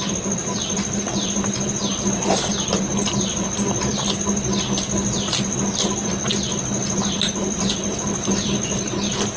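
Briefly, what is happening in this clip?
Fingers squishing and mixing rice with curry on a steel plate, giving a dense run of small wet, sticky crackles.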